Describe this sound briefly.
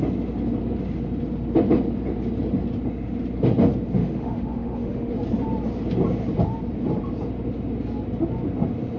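Train running on the rails, heard from on board.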